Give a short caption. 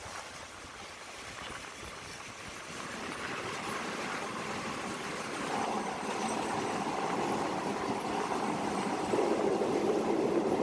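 Passenger train running along the rails, heard from an open carriage window.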